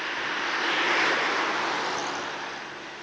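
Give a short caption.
A vintage 1930s car driving past.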